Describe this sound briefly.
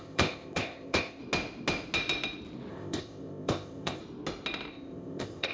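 Hand hammer striking red-hot stainless steel on an anvil. A few scattered blows come first.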